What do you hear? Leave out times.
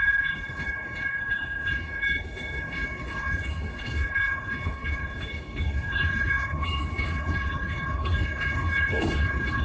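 Freight train of covered hopper cars rolling past at a grade crossing: a continuous low rumble of wheels on rail.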